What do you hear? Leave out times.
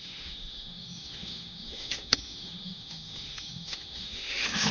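Steady high-pitched chorus of insects in the forest, with scattered small clicks and rustles of dry leaf litter as mushrooms are cut free with a knife.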